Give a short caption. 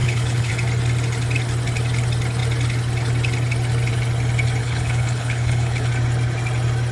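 Vertical milling machine running in high speed, its 3/8-inch drill cutting into a broken steel stud. A steady motor and spindle hum with a higher cutting noise over it.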